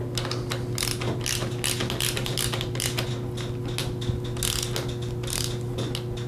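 Small torque wrench ratcheting in runs of quick, irregular clicks as it tightens the fork's lower-leg foot nuts to 50 inch-pounds.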